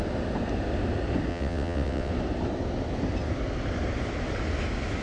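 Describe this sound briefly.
Steady low roar of water pouring through a dam's open spillway gates.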